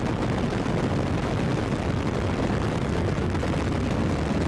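Long March 5 rocket at liftoff and early climb, its hydrogen-oxygen core engines and kerosene-oxygen booster engines giving a steady, loud, crackling rumble.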